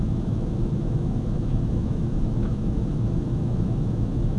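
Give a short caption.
A steady, low rumbling noise that holds at one level without a break.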